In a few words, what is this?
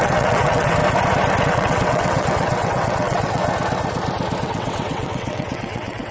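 tractor engine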